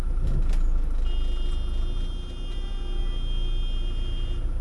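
Motorhome engine running with a steady low rumble in the cab while it creeps through traffic. From about a second in, a steady high-pitched tone sounds for about three seconds and then stops.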